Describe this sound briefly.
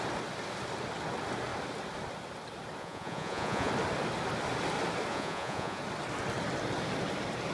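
Torrential thunderstorm rain pouring hard on the car, heard from inside the cabin, as a steady noise that swells and eases a few times.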